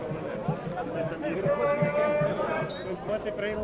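Spectators and players talking and calling out at the side of an amateur football pitch, several voices overlapping, with one long drawn-out call about halfway through.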